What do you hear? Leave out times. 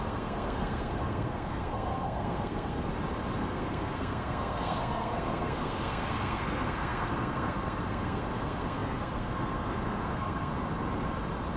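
Steady road noise of a car driving on a wet road in heavy rain: a continuous tyre-on-water hiss with a faint steady hum underneath.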